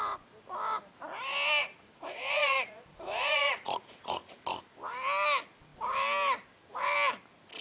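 A man imitating bird calls with his voice: a run of about eight drawn-out calls, each rising and falling in pitch, with a quick series of short clicks in the middle.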